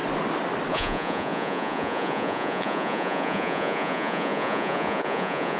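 Steady rush of a mountain river's flowing water, with one sharp knock about a second in and a faint click near three seconds. The sound cuts off abruptly shortly before the end.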